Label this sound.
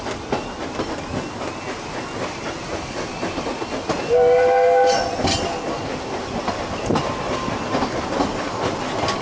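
steam train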